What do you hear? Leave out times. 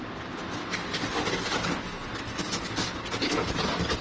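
Knife slitting the packing tape on a cardboard box resting on a steel bench.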